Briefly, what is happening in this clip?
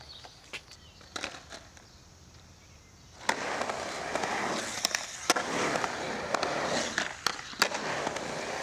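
A skateboard rolling through a concrete bowl.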